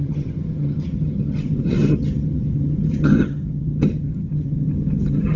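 Handling noise: a steady low rumble with a scattered series of short knocks and clunks as objects are moved about on a concrete floor.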